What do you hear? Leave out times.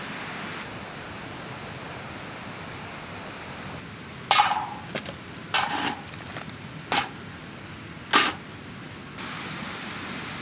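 Steady rush of water pouring over a weir.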